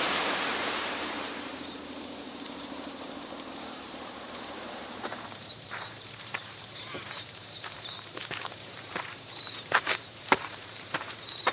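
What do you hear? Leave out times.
Water rushing steadily.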